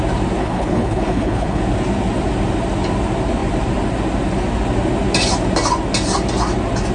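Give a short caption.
Food being stir-fried in a wok over a restaurant wok station, with a steady rushing noise from the burner and hood throughout.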